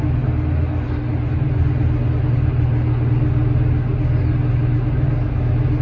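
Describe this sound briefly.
Traction elevator sounds.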